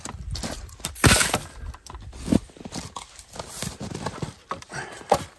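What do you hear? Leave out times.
Split firewood being picked up and laid crosswise on a log-cabin fire lay: knocks and clatters of wood on wood, with crunching and rustling between them.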